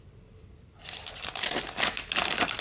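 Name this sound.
bread tearing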